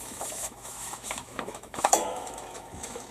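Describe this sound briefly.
Paper rustling with a few light clicks and knocks as the kit's instruction booklet is handled and shifted on the cutting mat.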